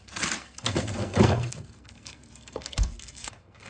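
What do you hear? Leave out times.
Kitchen handling sounds.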